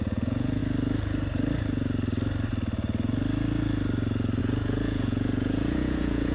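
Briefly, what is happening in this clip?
KTM 450 EXC four-stroke single-cylinder enduro motorcycle engine running at a steady, even speed.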